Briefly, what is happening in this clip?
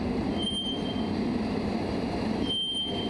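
Three-wattled bellbird calls from a recording played back through the room's speakers.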